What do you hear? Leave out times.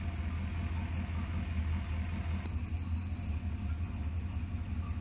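Carbureted V8 in an old gasser idling steadily. It is being tuned after a new electric fuel pump was fitted.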